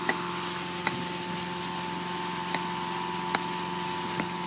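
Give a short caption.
Wooden stakes being driven with a sledgehammer through a compost filter sock.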